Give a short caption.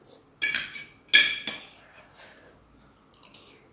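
Metal spoon and fork clicking and scraping on ceramic plates during a meal, in scattered sharp clinks.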